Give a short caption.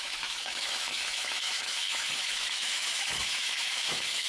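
A whole pompano frying in hot oil in a nonstick frying pan over high heat: a steady sizzle, with a few light clicks and knocks.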